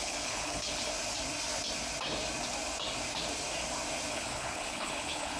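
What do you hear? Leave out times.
Stir-frying in a wok over a high gas flame.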